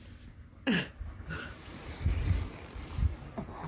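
A single short cough-like sound from a person about a second in, falling sharply in pitch, then a few soft low thumps and rustles of the bedding and phone being handled.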